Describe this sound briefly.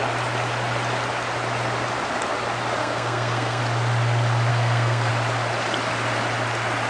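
Creek water running steadily as a kayak floats along.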